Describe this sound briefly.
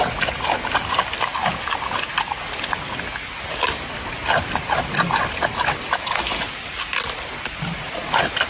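Giant panda biting and chewing raw pumpkin: a steady run of irregular wet crunches and clicks.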